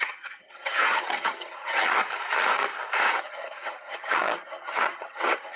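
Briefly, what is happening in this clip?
Refrozen crushed ice mixed with berries crunching as it is bitten and chewed, close to a clip-on microphone.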